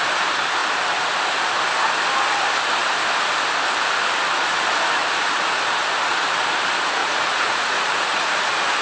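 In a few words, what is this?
noise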